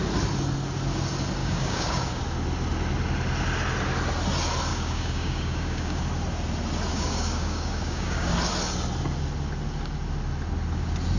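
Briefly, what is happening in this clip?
2011 Ford Mustang GT's 5.0-litre V8 through Roush axle-back exhausts, heard from inside the cabin while driving: a low, steady note while cruising.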